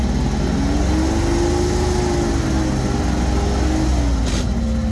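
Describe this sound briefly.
GAZ-66 truck's engine running under load as the truck drives over rough stony ground, heard from inside the cab, with a constant deep rumble.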